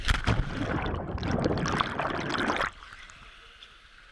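Loud splashing and churning water with a few sharp hits at the start, cutting off abruptly about three seconds in.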